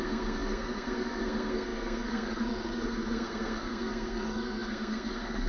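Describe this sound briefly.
Car running gear and tyre noise heard from inside the front wheel well while the car rolls slowly.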